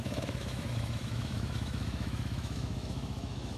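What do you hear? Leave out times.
Small quad ATV engines running steadily as the quads circle, with a brief, louder rush of noise late on.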